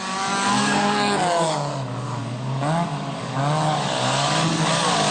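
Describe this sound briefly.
2000cc stock car cross race cars' engines revving hard and easing off over and over as they race through the turns.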